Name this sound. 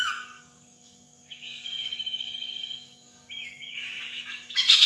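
songbird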